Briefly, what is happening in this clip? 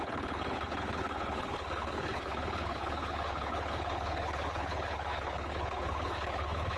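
Sonalika 50 RX Supreme tractor's diesel engine running steadily, with its bonnet off, on a test run after a head gasket replacement.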